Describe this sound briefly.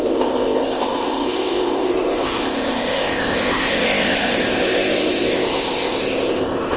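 A 1990s Ford pickup's engine at full throttle, pulling a weight-transfer sled, holding a steady high pitch.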